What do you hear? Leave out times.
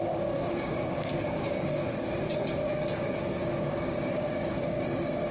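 Delhi Metro electric train running steadily along the track, heard from inside the carriage.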